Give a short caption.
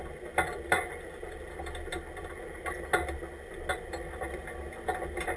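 Off-road truck's engine running at low speed as the truck crawls over sand, with frequent irregular rattles and knocks from the body and cage.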